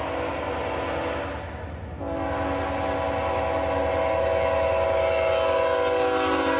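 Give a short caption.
Freight locomotive air horns sounding a multi-note chord in repeated blasts, from two trains one after the other. In each.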